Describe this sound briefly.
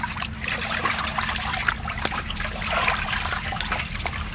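Water splashing and trickling as pieces of pork are washed by hand in a metal basin of water and lifted out dripping onto a bamboo tray.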